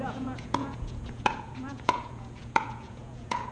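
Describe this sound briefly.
Pickleball paddles hitting a plastic pickleball in a fast doubles rally.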